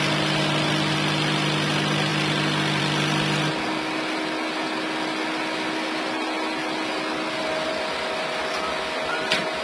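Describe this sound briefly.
Homemade CNC laser cutter running as it cuts fiberglass matting: a steady machine hum with a few held tones over an even hiss.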